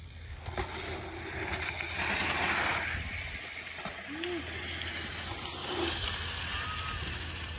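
A BMX bike riding through packed-dirt jumps, with wind rumbling on the microphone. A swell of rushing noise comes about one and a half to two and a half seconds in, with a few faint clicks around it.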